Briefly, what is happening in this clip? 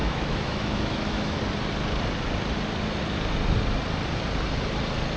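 Steady rushing roar of Thompson Falls, a waterfall plunging into a gorge, heard as an even noise without breaks.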